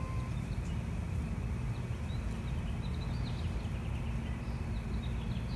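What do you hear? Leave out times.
A cat's angry warning yowl in a face-off between two cats.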